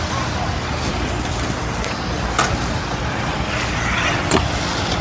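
Stunt scooter wheels rolling on concrete, a steady low rumble, with a couple of light clacks and one sharp clack about four and a half seconds in as the scooter lands off a ramp.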